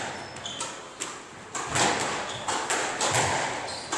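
Squash ball in a rally, struck by racquets and slapping the front and side walls: sharp hits every half second or so, each ringing in the enclosed court, with a few brief high squeaks of court shoes on the wooden floor.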